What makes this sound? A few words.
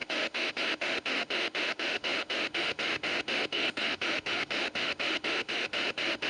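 spirit box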